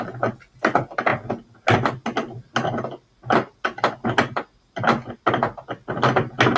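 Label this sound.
screwdriver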